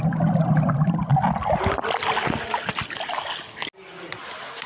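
Muffled underwater swimming-pool sound, with water gurgling and splashing around a phone held under the surface, and a low wavering drone through the first two seconds. It cuts off sharply just before 4 s.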